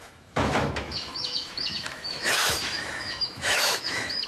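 A lone young chick peeping: short, high chirps, several a second, starting about a second in. A door shuts with a thump about half a second in, and two brief rustles come between the peeps.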